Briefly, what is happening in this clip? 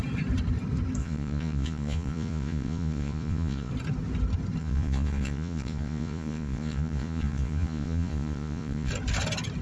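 Road and engine noise heard inside a moving car: a steady low rumble, louder for a stretch early on, with a few sharp knocks now and then.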